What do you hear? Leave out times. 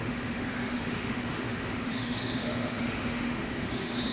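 Wild birds calling.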